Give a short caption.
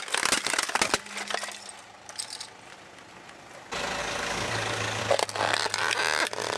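A car driving slowly over plastic toy vehicles: the engine running and the tyre grinding on gritty pavement, with sharp cracks and crunches of the plastic breaking under the wheel. It comes in two passes.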